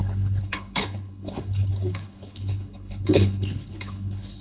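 Fork clinking against a bowl while eating ramen, a few scattered clinks over a steady low hum.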